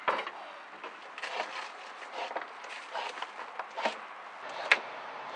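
Kitchen work sounds: irregular sharp knocks and clicks of utensils against pans and a cutting board, with short scrapes of a peeler on a carrot.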